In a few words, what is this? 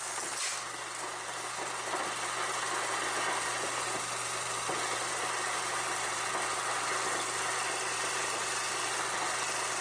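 film projector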